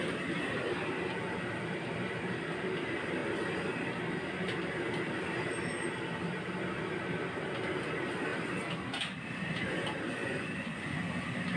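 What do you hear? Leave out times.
Steady roar of a commercial wok range's gas burner and kitchen exhaust, with the metal ladle scraping and knocking against the wok a few times as the dish is stirred.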